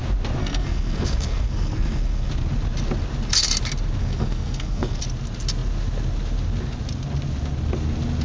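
Road noise inside a moving car's cabin: a steady low rumble of engine and tyres. A short, sharp hissing noise comes about three and a half seconds in, with a few light clicks.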